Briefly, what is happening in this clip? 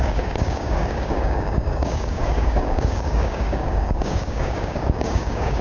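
Startrade Beatbox 2 16 mm firework battery firing rapidly.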